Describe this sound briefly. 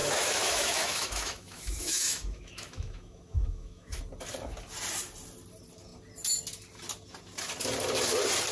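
Clear plastic bag of malted grain rustling and crinkling as it is handled, with the grain shifting inside and a few soft bumps.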